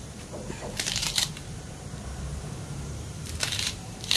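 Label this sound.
knife cutting herbs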